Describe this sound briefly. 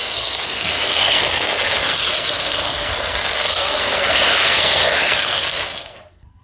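A string of short, abruptly cut clips of small-machinery noise, with brief silent gaps between some of them.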